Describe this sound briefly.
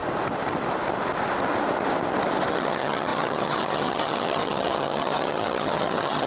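Weco volcano ground-fountain firework burning: a steady rushing hiss of gold sparks with many small crackles.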